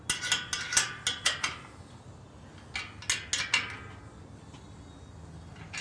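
Wrench working a bolt on a steel headache-rack bracket: three short runs of sharp metallic clicks, about a second and a half near the start, a shorter run about three seconds in, and another near the end.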